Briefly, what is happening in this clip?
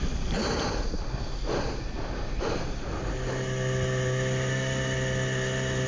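Outboard motor on a jon boat running at steady throttle, an even, unchanging drone.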